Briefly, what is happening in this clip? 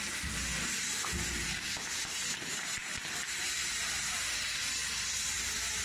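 Castillo fireworks tower burning: its spinning fireworks wheels spray sparks with a loud steady hiss.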